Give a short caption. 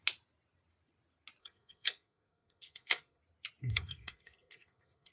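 Metal clicks and scrapes of a tap-seat reamer being fitted into a brass tap body and screwed down by hand.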